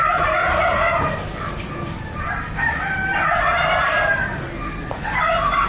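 Rooster crowing faintly in the background, three drawn-out crows in a row.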